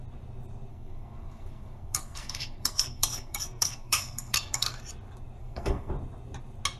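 A spoon scraping and clinking against a ceramic bowl, working thickened gelatin out of it into a saucepan: quick repeated clinks start about two seconds in, with a dull knock about six seconds in.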